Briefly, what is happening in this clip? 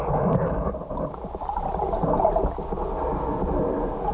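Muffled underwater rumbling and gurgling, picked up by a camera held under the water, with a few small clicks.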